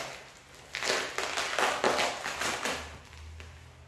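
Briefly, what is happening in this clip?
Plastic wrapping and packing tape on a parcel being torn and crinkled by hand, in two bouts of rustling and crackling.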